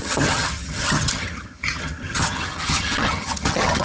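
A large cardboard shipping box being handled: scattered light knocks, bumps and cardboard rustles as the open flaps are pushed about and the box is gripped to be tipped over.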